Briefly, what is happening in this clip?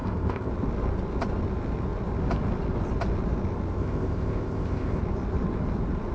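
A car driving.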